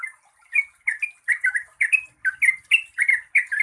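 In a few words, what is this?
bulbul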